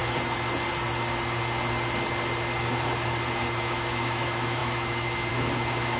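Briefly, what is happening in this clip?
Pet blow dryer blowing air steadily through its hose onto a wet dog's coat: a loud, even rush of air with a steady hum and whine.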